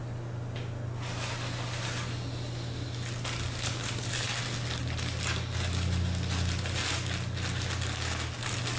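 Clear plastic bag of popcorn crinkling as it is picked up and handled, in irregular rustling bursts that start about a second in and die down near the end.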